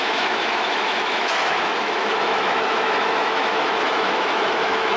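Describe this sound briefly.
TOS H-80 horizontal boring machine running as its rotary table turns: a steady mechanical whir from its drives and gearing, with a faint steady whine.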